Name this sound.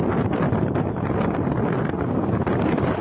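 jet aircraft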